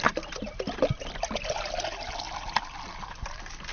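A chicken drinking from a plastic bucket of water: small irregular dips, taps and trickling splashes as its beak goes into the water.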